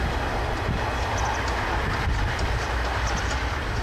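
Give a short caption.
Steam-hauled train behind the 8620-class locomotive 58654 running along the track.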